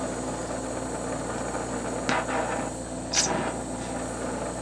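Glassblowing torch flame hissing steadily, with two brief sharp sounds about two and three and a half seconds in, the second one higher-pitched.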